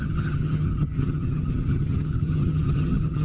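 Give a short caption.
Airflow buffeting the microphone of a camera mounted on a flying paraglider: a steady, loud low rumble of wind, with a fainter higher rush that comes and goes.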